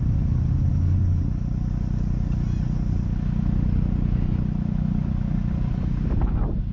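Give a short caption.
Off-road vehicle engine running under way.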